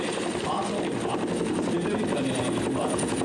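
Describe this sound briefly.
Military utility helicopter hovering low overhead, its rotor and turbine running loud and steady throughout.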